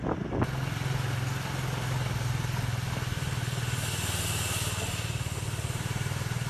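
Small motorbike engine running at a steady, even speed as it rides along, a low hum with road noise. A brief hiss rises about three and a half seconds in.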